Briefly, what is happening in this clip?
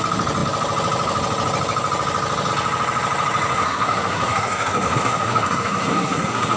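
Engine of a motorized outrigger boat running steadily under way: a loud, unbroken drone with a steady high tone in it.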